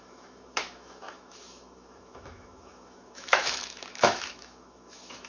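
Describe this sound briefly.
Plastic and paper packaging being handled: short bursts of crinkling and rustling mixed with light clicks.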